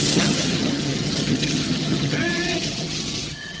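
Film sound of sparks spraying from electrical arcing: a loud hissing rush over a low rumble, easing off after about three seconds. A short high wail cuts through about two and a half seconds in.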